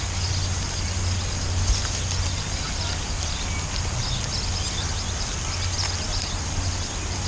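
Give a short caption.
Steady low rumble of outdoor background noise, with faint, scattered bird chirps now and then.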